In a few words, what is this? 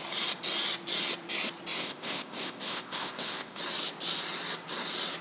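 aerosol spray can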